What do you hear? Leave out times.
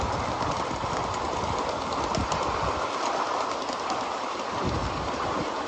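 Steady rushing noise of a ridden 7.5-inch gauge live steam train running along its track, with scattered clicks and a few low thumps from the wheels and cars.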